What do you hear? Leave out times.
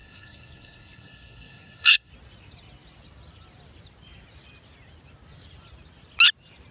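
Red-wattled lapwing calling.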